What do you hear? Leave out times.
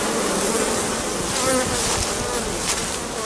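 Honeybees buzzing in flight around their hives on a cleansing flight, many bees passing close with wavering, rising and falling buzz tones, and with frequent short clicks.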